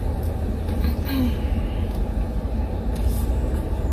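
Steady low rumble of the minivan heard from inside its cabin.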